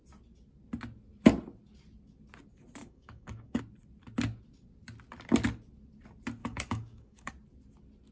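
Irregular plastic clicks and knocks as a smartphone is laid on a folding Bluetooth keyboard's built-in stand, then turned and shifted, with the keys clicking under hands and phone. A single sharp knock about one and a half seconds in is the loudest.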